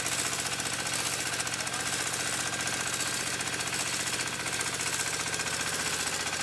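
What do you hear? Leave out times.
Mini auto rice mill running under load while milling paddy: a steady mechanical drone with a constant hum.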